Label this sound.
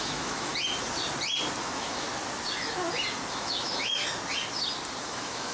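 bird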